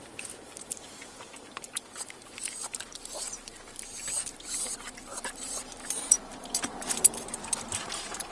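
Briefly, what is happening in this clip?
Light metal jingling and clicking, scattered and irregular: the tags on a Yorkie's collar jangling as the dog moves about.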